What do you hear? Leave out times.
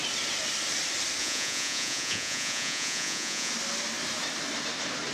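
Rubber-tyred Paris Métro trains running through a station.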